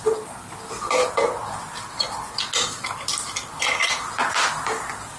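Irregular sharp clicks and light knocks from a waving cat figure being picked up, tipped over and handled: its battery compartment is opened and the dummy AA battery is taken out.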